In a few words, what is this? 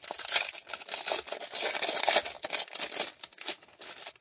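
card pack wrapper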